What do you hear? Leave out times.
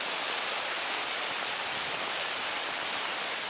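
Heavy rain pouring steadily onto willow foliage.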